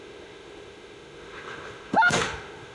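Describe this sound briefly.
A single loud, sharp paintball marker shot close by.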